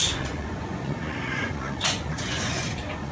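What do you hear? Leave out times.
Homemade magnet-driven flapping-wing machine running on its electric motors, a steady mechanical whir with the clicking of its bicycle ratchet.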